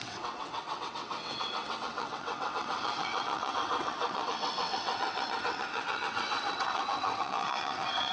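Sound decoder in a Hornby A3 Flying Scotsman OO-gauge model playing steam locomotive exhaust through its tender speaker: a steady, rapid chuffing beat that grows louder and then eases near the end, with a few short high squeaks.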